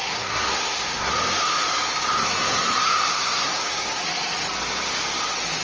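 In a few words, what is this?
car engine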